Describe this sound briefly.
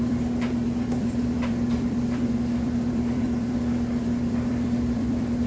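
A steady low electrical hum, like a motor or appliance running.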